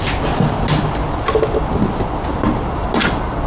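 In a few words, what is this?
handling noise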